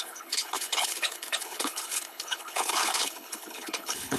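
Handling of packaging: grey packing foam and cardboard inserts rustling, scraping and rubbing as they are lifted out of a shipping box. The sound is an irregular run of small scratches and clicks.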